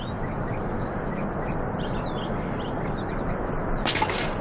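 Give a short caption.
Small birds chirping in short falling calls over a faint steady background hum.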